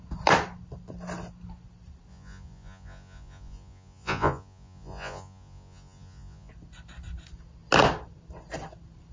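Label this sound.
colored pencils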